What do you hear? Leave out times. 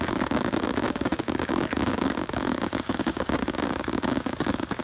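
Fireworks barrage: many shots launching, bursting and crackling at once, loud and without a break.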